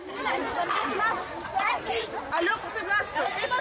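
A group of children talking over one another in short, overlapping bits of chatter, with no clear words.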